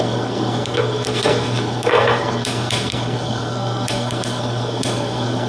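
Freshly roasted coffee beans in a roaster's cooling tray crackling, giving a dozen or so scattered, irregular sharp pops as they cool and are stirred, over a low steady hum.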